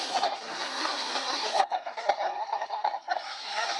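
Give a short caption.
A school bus driving, heard from inside the cabin: steady engine and road noise with many small rattles and clicks from the bus body.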